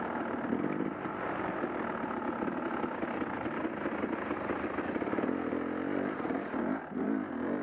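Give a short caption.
Dirt bike engine heard on board while riding, running continuously with the revs rising and falling as the throttle opens and closes.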